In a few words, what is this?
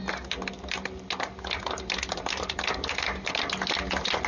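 clapping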